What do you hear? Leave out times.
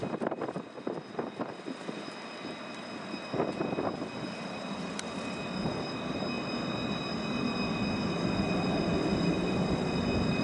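Luas Alstom Citadis 402 tram running past close by: a rumble of wheels on rail under a whine of several steady high tones from its traction equipment.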